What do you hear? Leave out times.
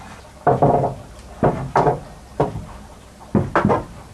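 Wooden bed slats being handled and laid into a wooden bed frame: irregular knocks and clatters of wood on wood, some in quick clusters.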